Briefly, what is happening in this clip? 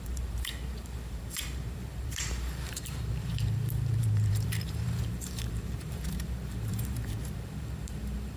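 Clear slime being pressed and pulled out of its plastic tub and stretched by hand.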